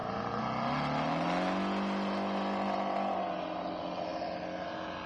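Robart R780 seven-cylinder radial engine of a scale model Fairchild PT-23 opening up to full throttle for takeoff, its pitch rising over about a second and a half, then running steadily at full power and easing slightly as the plane climbs away.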